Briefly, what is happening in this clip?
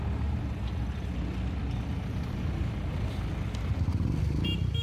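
Street traffic.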